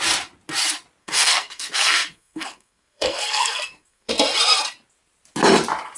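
Shredded cabbage and carrots rustling and scraping as they are handled for mixing, in a series of about eight short rasping strokes with brief gaps between them.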